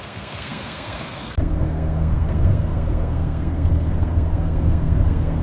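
A faint hiss of surf and wind, then a sudden cut about one and a half seconds in to the steady low rumble of a passenger bus's engine and road noise, heard from inside the cabin.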